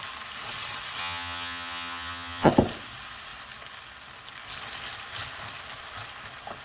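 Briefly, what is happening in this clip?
Diced raw potatoes dropped into hot oil in a non-stick frying pan, starting to sizzle at once and frying with a steady sizzle and scattered crackles while a spatula stirs them.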